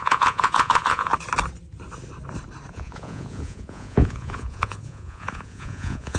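Packaging being handled as a case is taken out of its small box: a quick run of crinkling, scratching clicks for about two seconds, then a few scattered soft taps and knocks.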